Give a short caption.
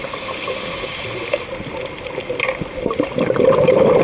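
Scuba diver breathing through a regulator underwater.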